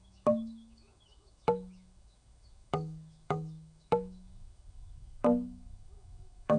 hoscheid, sound object, erdxylophon
At the Hoscheid Klangwanderweg - sentier sonore. A Sound object by Michael Bradke entitled Erdxylophon. The object consists of a wooen ground construction in the center of two benches. on top of the construction are tuned, wooden panels that can be played with two sticks. Its an outdoor instrument.
Hoscheid, Klangobjekt, Erdxylophon
Auf dem Klangwanderweg von Hoscheid. Ein Klangobjekt von Michael Bradke mit dem Titel Erdxylophon. Das Objekt besteht aus einer hölzernen Bodenkonstruktion in der Mitte von zwei Bänken. Auf der Konstruktion sind gestimmte hölzerne Elemente, die mit zwei Stöcken gespielt werden können.
Mehr Informationen über den Klangwanderweg von Hoscheid finden Sie unter:
Hoscheid, élément sonore, xylophone du sol
Sur le Sentier Sonore de Hoscheid. Un objet sonore intitulé le xylophone du sol créé par Michael Bradke.
Hoscheid, Luxembourg, 3 June, 18:51